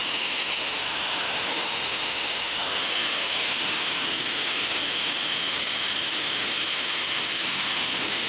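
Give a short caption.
Handheld electric angle grinder with a 60-grit flap disc running without a break, sanding down the edge of a clear plastic motorcycle windshield: a steady gritty rasp over the motor's whine, which wavers up and down in pitch.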